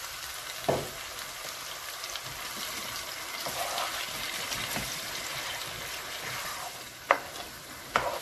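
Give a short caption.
Chicken and cauliflower pieces sizzling in a pan of masala just after a little water goes in, while a spatula stirs them. The steady sizzle is broken by a few sharp knocks of the spatula against the pan.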